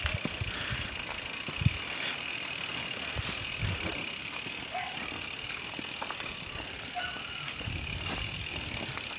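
Mountain bike's rear freehub clicking steadily as the bike is pushed along on foot: a loud ratcheting hub buzz, with a few soft knocks.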